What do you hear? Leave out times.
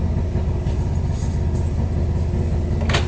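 Handling noises of a perfume bottle and its cardboard box.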